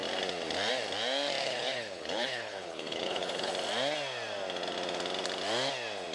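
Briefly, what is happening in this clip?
Stihl MS 362 two-stroke chainsaw cutting a fallen tree.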